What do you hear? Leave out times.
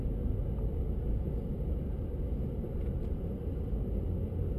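Steady low rumble of a car's engine and tyres heard inside the cabin as the car drives slowly through snow.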